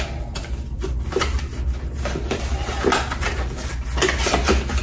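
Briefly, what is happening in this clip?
A cardboard camera box being handled and opened: light rustling and scattered small clicks as it is turned in the hands and its pull strip and flaps are worked.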